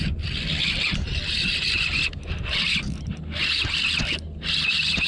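Spinning reel being cranked to retrieve a lure, a scratchy whirring that stops briefly several times as the turning pauses.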